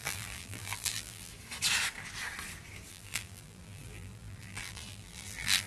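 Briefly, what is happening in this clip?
Pages of a sticker book being flipped and pressed flat by hand: stiff sticker sheets rustling and flicking in short, scattered bursts.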